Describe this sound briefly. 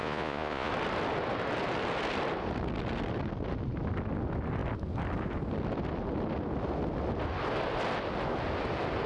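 Wind rushing over the camera microphone during a tandem parachute descent under canopy.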